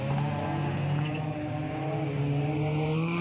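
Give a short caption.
Rallycross car engines racing on a dirt track, revving hard.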